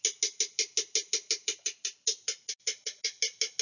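Metal spoon scraping blended nut milk quickly back and forth against a fine-mesh metal strainer, pressing it through: an even rhythm of short metallic scrapes, about six a second, with a brief break about three seconds in.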